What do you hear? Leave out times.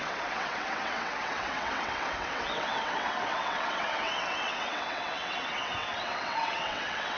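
Large concert audience applauding steadily, with scattered cheers over the clapping.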